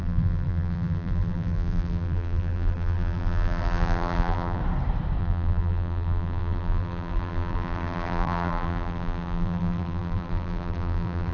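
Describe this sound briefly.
A Kia K8's 2.5-litre four-cylinder petrol engine and its tyres making a steady low rumble while driving through town.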